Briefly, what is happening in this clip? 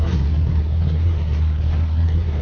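Old farm tractor engine running steadily as it pulls a small square baler.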